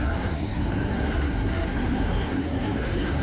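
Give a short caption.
Double-stack intermodal freight train rolling past a grade crossing.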